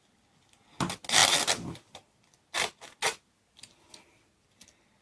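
A zip pulled down on a fleece jacket in one longer scratchy run, then a couple of short rustles of fabric as the jacket is pulled open and shrugged off.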